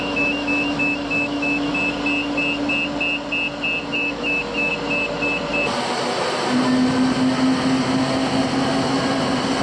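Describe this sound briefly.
Boat travel lift's engine running steadily while it carries a yacht.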